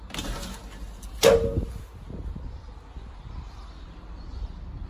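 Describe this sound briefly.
A door being opened onto a rooftop deck.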